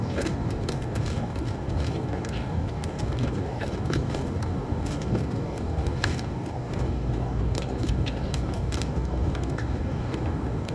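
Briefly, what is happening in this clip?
House sparrows at a seed feeder, giving scattered short chirps and clicks over a steady low background rumble.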